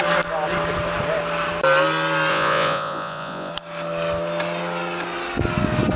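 Radio-controlled model airplane's motor and propeller droning steadily overhead at an even pitch. The drone jumps in pitch and level about two seconds in, and a run of loud bumps and rustles near the end covers it.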